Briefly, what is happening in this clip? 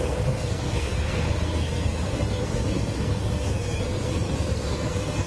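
CSX intermodal freight train's double-stack well cars and trailer flatcars rolling past: a steady, loud rumble of steel wheels on the rails, with a thin steady tone running through it.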